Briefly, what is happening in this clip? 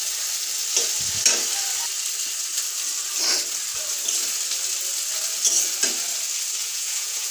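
Spice paste sizzling as it fries down in oil in a metal karahi. A steel spatula scrapes and knocks against the pan at irregular moments as it is stirred.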